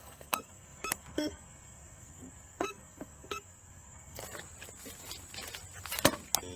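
Footsteps crunching on railroad ballast stones and dry leaves, irregular, with a sharper crunch about six seconds in. A metal detector gives a few short beeps as it is swept over the ground.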